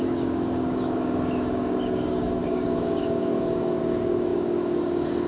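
ACA P-50 outdoor warning siren sounding its steady alert signal: a sustained chord of several tones, easing off very slightly in loudness. Small birds chirp faintly above it.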